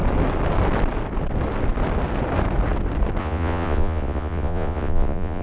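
Loud wind buffeting the microphone of a camera riding on a mountain bike, mixed with the tyres rolling on gravel and a steady run of small rattles and knocks from the rough track.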